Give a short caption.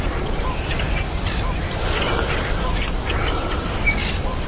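Ducks quacking repeatedly in short scattered calls, over a low steady rumble.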